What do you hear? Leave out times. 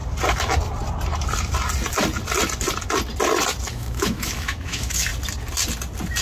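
Plastic and paper packing material crinkling and tearing as it is pulled off a new walk-behind lawn mower's handle, with scattered clicks and knocks from handling the parts. The sounds come in irregular bursts.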